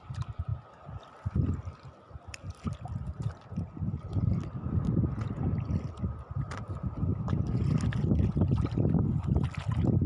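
Small sea waves lapping and splashing in shallow water close to the microphone, with gusty wind buffeting it; the water grows louder in the last few seconds.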